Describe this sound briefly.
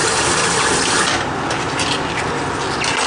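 Water splashing as dishcloths are handled in a sink.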